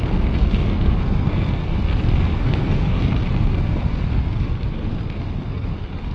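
Yamaha Tracer 700 motorcycle under way: wind rushing over the microphone with the bike running underneath, fading down over the last three seconds.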